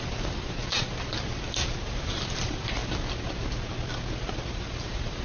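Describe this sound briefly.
A person chewing fried chicken close to the microphone: quiet mouth sounds with sharp clicks and smacks scattered through, over a faint steady low hum.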